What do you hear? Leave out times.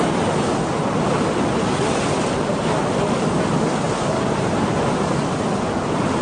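Steady rushing noise of water and wind from a boat under way on choppy open water, with wind buffeting the microphone in repeated gusts.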